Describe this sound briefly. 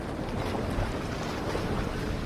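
Wind buffeting the microphone over a steady wash of water and boat motor noise.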